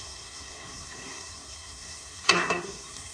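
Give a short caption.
Food frying and sizzling, with utensils clinking and knocking against a pan or dish as it is stirred.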